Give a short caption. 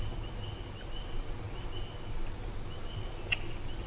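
Distant frogs and birds calling around a marshy lake.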